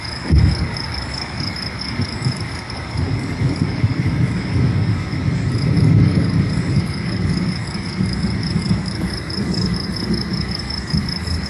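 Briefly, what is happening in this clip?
Night insects trilling in a steady, finely pulsing chorus.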